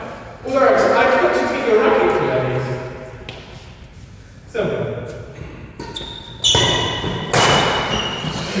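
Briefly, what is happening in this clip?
Badminton rally in an echoing sports hall: sharp racket-on-shuttlecock hits and thuds.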